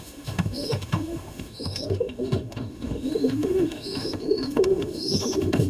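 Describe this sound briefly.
Domestic pigeons cooing, a low warbling coo that runs on and off, with short high chirps repeating and scattered sharp taps and knocks.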